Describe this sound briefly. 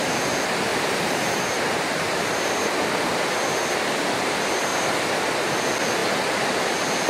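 Steady wash of sea water and surf.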